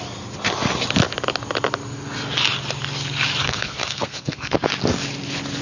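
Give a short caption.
A phone being handled and moved: rustling and scraping against the microphone with many sharp knocks and bumps, over a faint steady low hum.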